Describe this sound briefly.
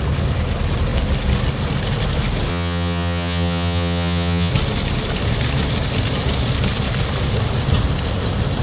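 Inland cargo ship's engine running with a steady low drone as the vessel moves slowly ahead, over a steady rush of water splashing from an outlet in the hull and churning behind the ship.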